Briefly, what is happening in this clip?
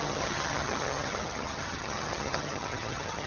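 A small fishing boat's motor runs steadily underway with a low hum, over the rush of water and wind.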